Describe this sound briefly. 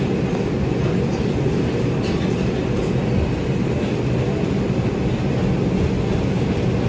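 R142 subway car running on elevated track, heard from inside.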